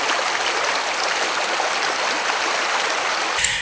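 Shallow creek running steadily over rocks. The sound cuts off suddenly shortly before the end.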